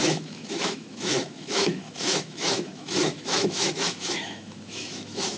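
Hand saw cutting through a palm tree trunk in repeated strokes, about two a second. The strokes quicken a little past the middle, then stop briefly before two last strokes near the end.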